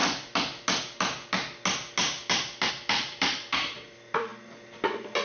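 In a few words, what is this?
hammer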